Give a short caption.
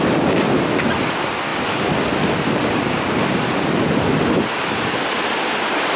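Waves breaking and washing over a rocky basalt shore, heard as a steady hiss of surf.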